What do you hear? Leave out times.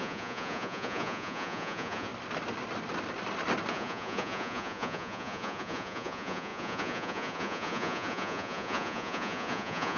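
Rain pattering steadily on a parked car's roof and windshield, heard from inside the closed cabin as an even hiss made of countless small drop taps.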